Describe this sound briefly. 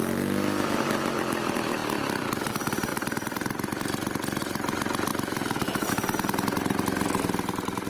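1953 Atco 14-inch cylinder lawn mower's two-stroke petrol engine running steadily while cutting grass, its pitch wavering slightly with the load.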